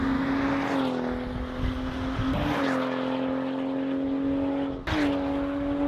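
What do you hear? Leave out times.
BMW X5 xDrive35i's turbocharged straight-six running hard through an ARMYTRIX valved exhaust, loud and steady.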